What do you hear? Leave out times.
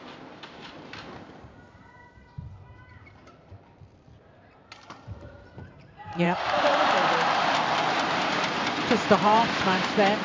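Indoor badminton arena crowd.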